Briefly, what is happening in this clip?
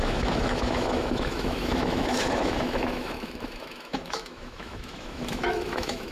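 Canyon Spectral AL 6.0 full-suspension mountain bike rolling down a dirt trail: steady tyre noise over the ground.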